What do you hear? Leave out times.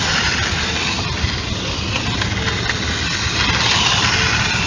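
Wltoys K989 1:28-scale RC car running on asphalt.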